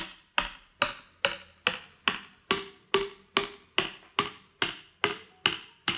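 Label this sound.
hammer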